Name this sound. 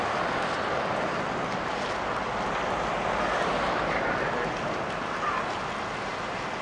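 ambient noise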